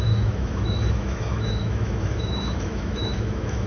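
Ride noise inside the cab of a 700 ft/min traction elevator (an Otis Elevonic 401 modernized by KONE) travelling fast downward: a steady low rumble.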